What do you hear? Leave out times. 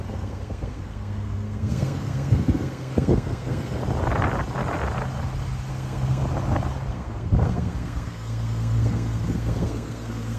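Heavy trucks' engines running at idle, a steady low hum, with gusts of wind buffeting the microphone.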